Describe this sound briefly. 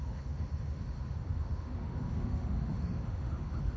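Puppies whimpering in a few thin, wavering, high whines that fall in pitch.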